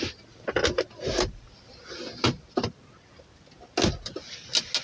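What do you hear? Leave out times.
Scattered clicks and knocks of a car's centre-console armrest lid being handled, unlatched and lifted open.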